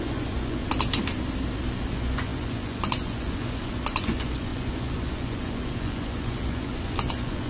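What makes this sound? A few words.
computer keyboard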